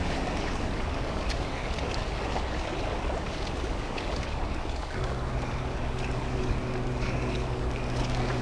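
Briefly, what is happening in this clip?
Steady rush of water and wind at a harbour's edge.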